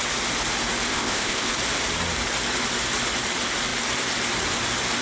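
Fast-flowing river water rushing steadily, with a faint low hum underneath.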